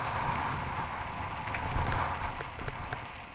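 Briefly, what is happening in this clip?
Riding a bicycle over rough, patched asphalt: wind rushing over the microphone and tyre noise.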